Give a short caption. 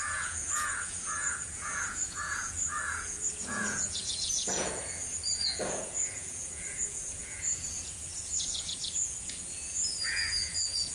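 Many birds calling and chirping in short phrases and trills, over a steady high trill of insects.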